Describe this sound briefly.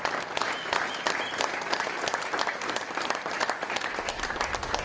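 A room full of people applauding, steady dense clapping that holds at an even level throughout.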